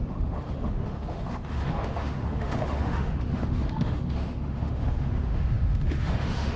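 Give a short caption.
Boat engine idling with a steady low hum, wind buffeting the microphone, a couple of sharp knocks and indistinct voices.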